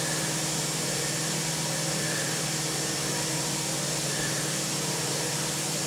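CNC milling machine spindle running as a small end mill cuts slots in a mold plate: a steady machine hum with a constant hiss over it.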